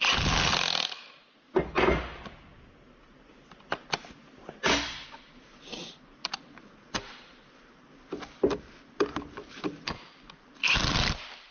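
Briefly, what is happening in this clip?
Cordless impact wrench hammering on a fitting of a hydraulic check valve block.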